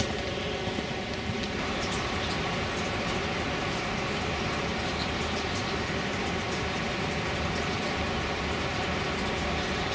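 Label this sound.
ambient noise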